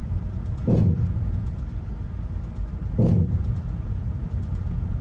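Steady low rumble of a Boeing 747-8 flight simulator's engine and flight sound, broken by two heavy thumps about a second in and about three seconds in. The thumps fit the simulated compressor surge bangs of the No. 4 GEnx engine while its thrust lever is still above idle.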